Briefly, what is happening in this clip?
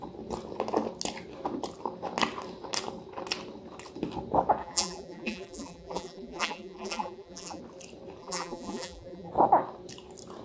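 A person eating spaghetti carbonara close to the microphone: chewing and mouth sounds, with irregular sharp clicks of a fork and spoon against the plate.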